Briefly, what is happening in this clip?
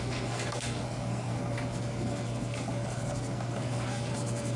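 Graphite pencil scratching across paper as lines are drawn, in a run of short and long strokes, over a steady low hum.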